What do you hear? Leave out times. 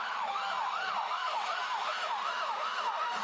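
Several fire-truck and rescue-squad sirens sounding at once.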